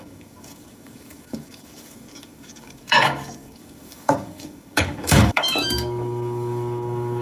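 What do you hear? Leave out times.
Kitchen handling sounds: clicks, knocks and clinks of an oven door and glass food containers.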